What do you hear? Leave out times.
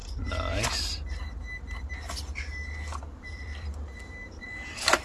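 Traxxas TRX4M 1/18 mini crawler's small electric motor and geartrain whining in stop-start bursts of throttle as it crawls over rocks.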